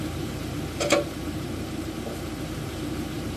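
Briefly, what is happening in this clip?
Sharp metal clicks and knocks at irregular intervals, about a dozen of them, from hand tools working on a combine harvester's cutter-bar finger guides. A steady engine hum runs underneath.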